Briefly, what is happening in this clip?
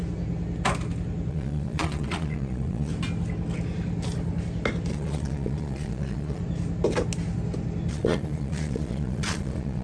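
A wooden stirring stick knocking and scraping against a metal cooking pot over a wood fire: scattered sharp knocks.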